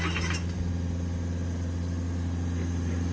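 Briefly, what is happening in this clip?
Hitachi Zaxis 50U mini excavator's diesel engine running steadily while the machine travels on its crawler tracks, with squealing and clattering from the undercarriage.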